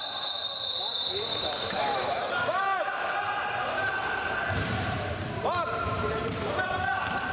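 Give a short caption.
Basketball being dribbled on a hardwood gym floor.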